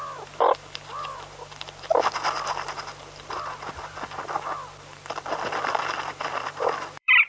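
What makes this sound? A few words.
woodpecker chick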